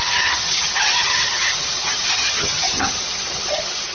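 Beef burger patties sizzling on a flat-top griddle, a steady frying hiss, with a short knock about three seconds in.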